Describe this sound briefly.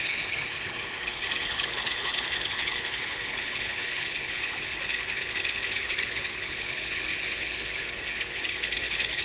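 Model railroad freight cars rolling steadily past, their small wheels rattling on the track in a continuous high-pitched rush.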